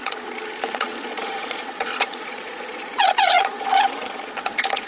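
Plastic finger-pump sprayer on a hair and body mist bottle clicking as it is pressed again and again: several sharp clicks at uneven gaps, with a small cluster near the end. The pump is slow to prime and needs many presses before it sprays.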